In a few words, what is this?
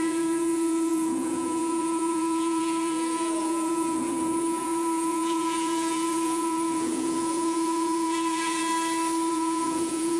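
CNC router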